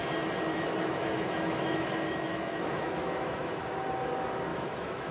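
Ex-Southern Pacific GE diesel-electric locomotive running with a steady mechanical whir of its engine and cooling fans, a faint steady hum fading out about halfway through.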